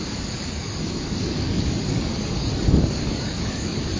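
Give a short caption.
Thunder rumbling over steady rain.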